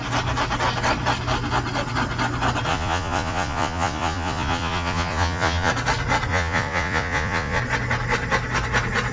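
Handheld butane torch burning with a steady, rapidly fluttering hiss as its flame is passed over wet acrylic pour paint.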